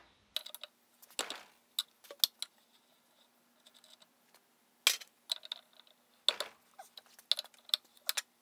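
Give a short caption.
Metal tool clinks and clicks of a wrench working the bolts on an old cast-iron two-stage air compressor pump during teardown.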